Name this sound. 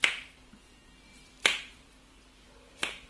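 hand snap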